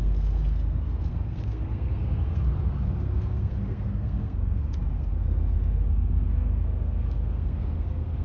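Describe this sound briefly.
Steady low rumble of a highway coach's engine and road noise heard from inside the moving cabin.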